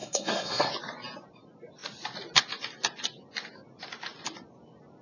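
Typing on a computer keyboard: irregular runs of quiet key clicks, mostly in the second half, after a brief scuffing noise about a second long at the start.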